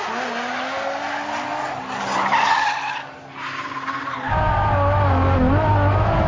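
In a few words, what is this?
drift car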